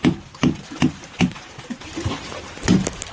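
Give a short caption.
A large knife chopping through a blue marlin's head near the bill, striking down onto a wooden block.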